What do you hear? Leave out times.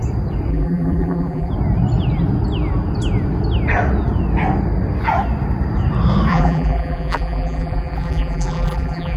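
Outdoor field ambience.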